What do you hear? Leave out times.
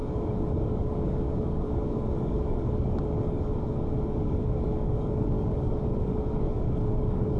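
Cabin noise of a Class 444 Siemens Desiro electric train running at speed, heard from inside a passenger coach.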